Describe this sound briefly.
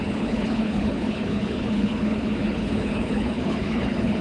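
Metro train running, a steady rumble with a low hum.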